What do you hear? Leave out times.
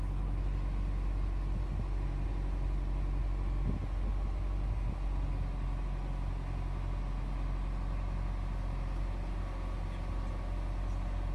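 Boat engine running steadily: a low, even drone.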